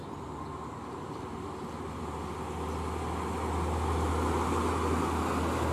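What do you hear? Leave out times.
Heavy diesel truck engine running as a Mitsubishi Fuso The Great FP truck pulls away and passes close, over steady road traffic noise.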